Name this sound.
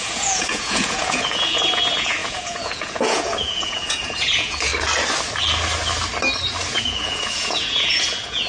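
spatula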